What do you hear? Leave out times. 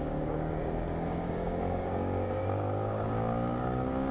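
Yamaha Exciter 155 VVA's single-cylinder engine pulling hard through the gears.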